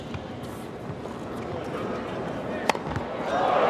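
A tennis ball is struck with a racket once, sharply, about three seconds in, over a low arena crowd murmur. Just after it the crowd noise swells and stays up to the end.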